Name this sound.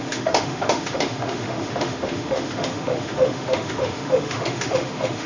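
pump sprayer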